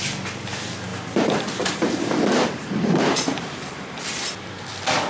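Red plastic produce crates being carried and set down on a table: a few dull knocks and bumps, a cluster about one to three seconds in and two more near the end.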